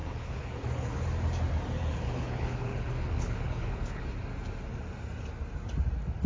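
Road traffic rumbling, with a vehicle passing that swells and fades over the middle few seconds.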